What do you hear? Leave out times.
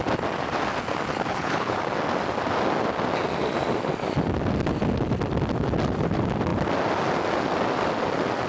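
Wind rushing over the microphone at downhill-skateboarding speed, mixed with road noise of wheels rolling on asphalt.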